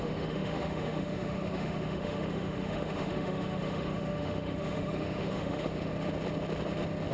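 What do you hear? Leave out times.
Motorcycle engine running steadily at highway cruising speed, with wind and road noise on the microphone.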